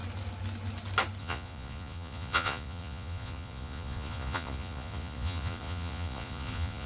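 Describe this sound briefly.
Rice vermicelli stir-frying and sizzling in a nonstick wok.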